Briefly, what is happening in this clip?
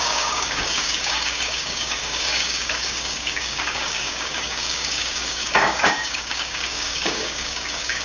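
Okra, sausage and shrimp frying in a pot: a steady sizzling hiss.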